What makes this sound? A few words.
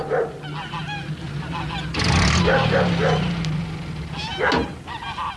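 goose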